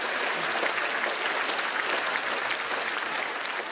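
Concert-hall audience applauding, a dense, even patter of many hands clapping that starts to fade near the end.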